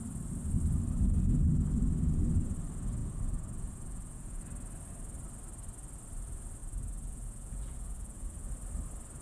Passu, Räpina, Estonia - impending storm
rolling thunder of an impending storm moving over the farmland outside of the town of räpina, recorded from our balcony at dusk.